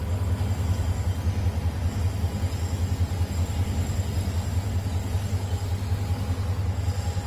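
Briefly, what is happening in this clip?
Hyundai Rotem diesel-electric locomotive's engine running with a steady low rumble while shunting a freight train.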